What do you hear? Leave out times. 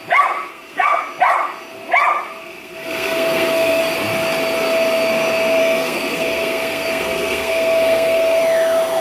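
A Vax upright vacuum cleaner runs with a steady motor whine.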